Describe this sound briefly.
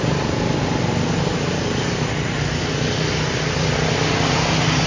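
Steady outdoor background noise.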